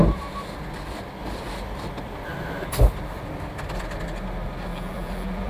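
Front-discharge concrete mixer truck's diesel engine running steadily at low speed, with a sharp knock about two and a half seconds in.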